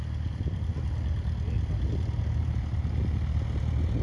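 Cessna 182 Skylane's six-cylinder piston engine running at low taxi power, a steady low rumble.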